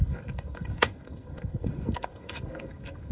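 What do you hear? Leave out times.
Metal spatula clinking and scraping against a frying pan while stirring pieces of fish in yellow sauce, giving sharp clicks over a low rumble.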